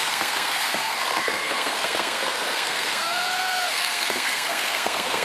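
Fireworks display crackling densely, a continuous rapid popping and sizzling of many crackle stars. A few drawn-out voices from the crowd call out over it, rising and falling in pitch.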